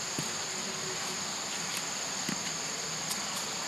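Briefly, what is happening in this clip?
Steady high-pitched insect chirring, with a few faint clicks and taps scattered through it.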